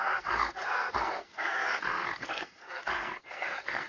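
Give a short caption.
Alaskan Malamute panting rapidly close by, in long runs of quick breaths with a couple of short pauses, over the regular thud of footsteps in snow.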